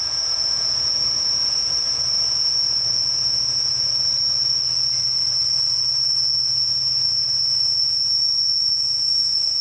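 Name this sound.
freight train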